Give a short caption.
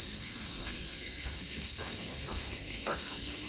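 A dense, steady, high-pitched chorus of insects, shrill and without pause.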